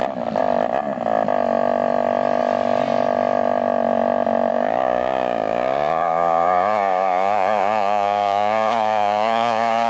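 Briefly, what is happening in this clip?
Dirt bike engine revving up and down as it rides a rough dirt track, heard from on board the bike.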